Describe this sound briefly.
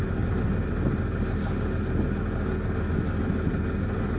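Sailboat's inboard engine running steadily, with a few brief faint clicks over it.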